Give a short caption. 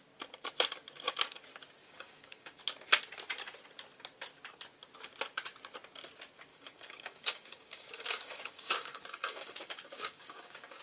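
Plastic Nerf Maverick dart blasters being handled and turned over: irregular light clicks and rattles of their plastic parts, with a few sharper snaps spread through.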